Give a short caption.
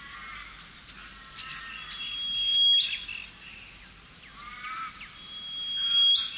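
High whistling tones in a repeating pattern.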